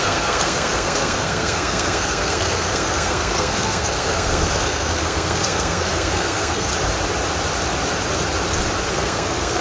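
Hail and rain falling steadily in a dense even hiss, small hailstones striking the tiled balcony floor with scattered faint ticks.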